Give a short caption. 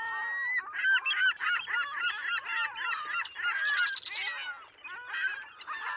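A flock of geese honking, many calls overlapping.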